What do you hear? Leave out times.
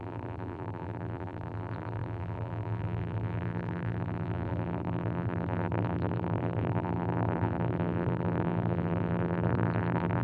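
Distant diesel-electric freight locomotives hauling a coal train: a steady engine drone with the rumble of the train.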